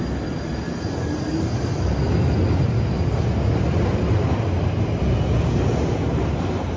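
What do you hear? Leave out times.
London Underground 1995 Stock tube train pulling away from the platform.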